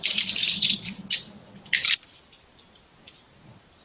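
Climbing rope and friction-hitch cord being wrapped and handled, the cord rustling and the carabiner at the harness rattling for about a second, then two short clinks. Everything stops about two seconds in.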